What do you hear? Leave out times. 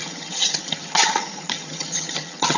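Pickleball rally.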